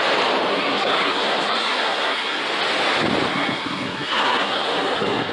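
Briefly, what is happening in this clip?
Surf breaking and washing up a sandy beach in steady waves, with wind buffeting the microphone.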